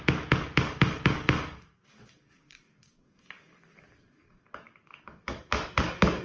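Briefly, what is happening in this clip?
Hammer tapping fittings into a pressed-wood flat-pack cabinet panel.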